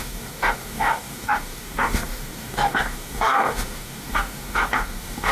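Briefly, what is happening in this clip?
Pen writing on a cardboard gift box: a long run of short strokes of the nib on the card, one after another.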